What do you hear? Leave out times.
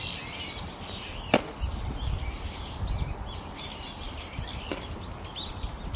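A flock of small birds chirping constantly in a dense, overlapping chatter, with low gusts of wind rumbling on the microphone now and then.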